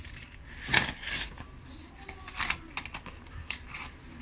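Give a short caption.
Scissors making short, irregular snips through a folded sheet of pastel paper. The snips are faint.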